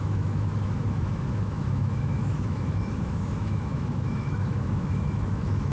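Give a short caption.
Steady low outdoor rumble, with faint, short high-pitched peeps repeating now and then.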